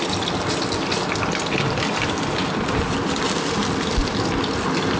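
Popcorn kernels sizzling in hot oil at the bottom of a pressure cooker pot, a steady hiss with fine crackles, the kernels not yet popping.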